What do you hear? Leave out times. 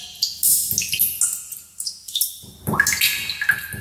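Water drops falling one at a time into a pool in a cave, each a sharp plink, some with a short ringing pitch and echo.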